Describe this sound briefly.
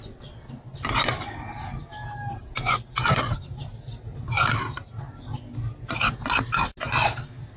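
Mukbang eating sounds: soup slurped off a metal spoon and the spoon clinking and scraping in a ceramic bowl, a dozen or so short sharp sounds with gaps between them.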